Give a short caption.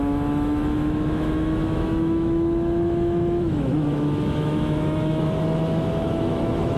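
Yamaha R6 sport bike's inline-four engine under hard riding on a race track.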